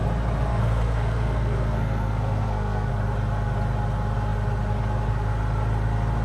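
Golf cart driving along, its motor giving a steady low rumble.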